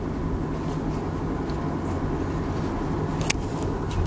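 Steady road and engine noise heard inside a moving car's cabin, a low even rumble and hum. A single sharp click comes near the end.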